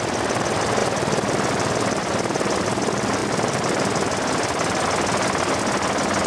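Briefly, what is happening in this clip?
Steady helicopter engine and rotor noise heard from on board the aircraft.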